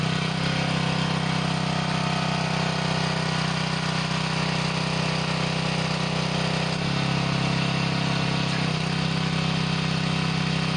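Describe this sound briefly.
Small gasoline engine driving a hydraulic pump, running steadily with small shifts in tone a few times.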